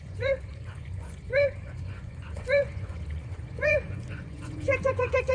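Dog giving short high-pitched barks about once a second, then a quick run of about eight barks near the end.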